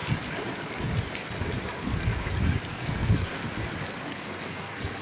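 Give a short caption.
Heavy rain pouring down on a street, a steady dense hiss, with irregular low rumbling gusts of wind.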